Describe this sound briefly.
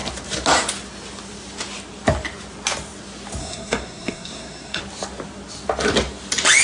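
Clinks and clicks of a spoon and of the lid and motor head being fitted onto a small electric food chopper.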